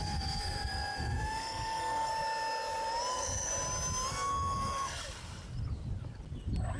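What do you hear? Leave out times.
Electric ducted fan of a small 3D-printed RC jet whining in flight, its pitch rising in steps.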